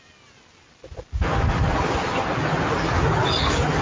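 A faint, drawn-out animal call that rises and falls in pitch, meow-like. About one and a half seconds in, a steady background hiss with low rumbles cuts in suddenly.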